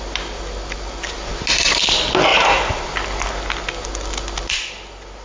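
Small metal handling sounds from trimming network-cable wire ends at a shielded metal keystone jack with electrician's pliers: faint ticks, a louder noisy stretch about one and a half seconds in, then a sharp click and a loud burst near the end.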